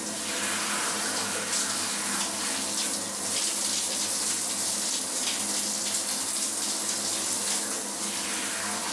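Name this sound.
shower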